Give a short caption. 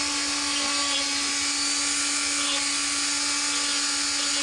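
Handheld Dremel-type rotary tool with a fine-grit grinding point running flat out, a steady high whine with a grinding hiss, as it deburrs the sharp edges of the steel drive slots on a milling-machine spindle nose.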